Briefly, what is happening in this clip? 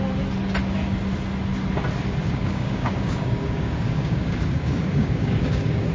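Steady low hum and rumble of a parked Boeing 737-800's cabin air system.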